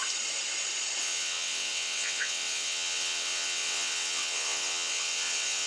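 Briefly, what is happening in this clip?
Kitchen faucet running water into a mug.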